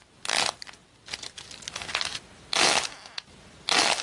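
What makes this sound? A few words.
doughnut tearing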